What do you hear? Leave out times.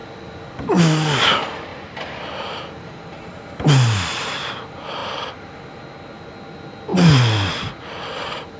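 A lifter's effort grunts through the reps of a heavy leg set.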